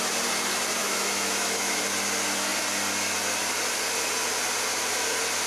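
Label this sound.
hair dryer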